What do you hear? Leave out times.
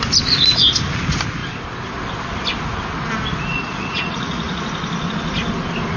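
Birds chirping and calling in short notes over a faint, low buzzing hum, with no train or crossing bell sounding yet.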